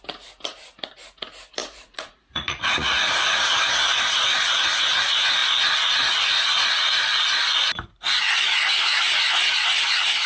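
A quick run of squirts from a Windex spray bottle, then a sharpening stone scrubbed back and forth on a wet 120-grit diamond plate in a steady gritty rasp, with one brief pause a little past halfway; the stone is being lapped flat to remove a dish worn into its center.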